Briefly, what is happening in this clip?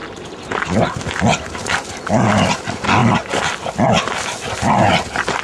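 Border collies barking in play.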